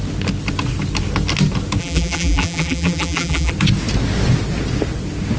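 Irregular small clicks and taps of hands and small tools handling the opened plastic radio-transmitter case and its internals, with two sharper clicks about one and a half seconds in and near the middle.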